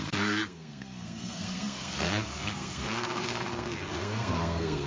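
Motocross dirt bikes racing on a dirt track, engines revving up and down in pitch as the riders accelerate and shift. The sound is loud for about the first half-second, then drops suddenly.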